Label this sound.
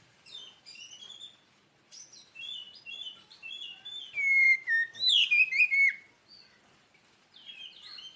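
magpie-robin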